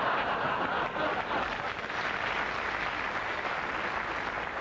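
Studio audience applauding after a punchline: a steady, dense clatter of many hands clapping.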